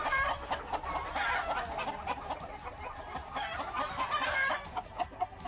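A flock of chickens clucking and calling over one another, with short sharp ticks mixed in.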